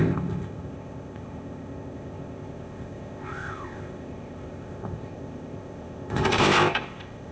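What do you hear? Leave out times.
Dixie Narco DN5800 glass-front vending machine delivering a bottle.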